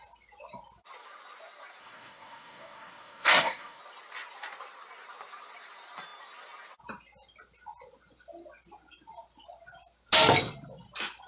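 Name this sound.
air pistol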